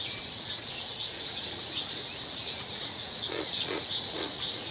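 Crickets chirping in a dense, steady high-pitched chorus, with a few short lower calls near the end.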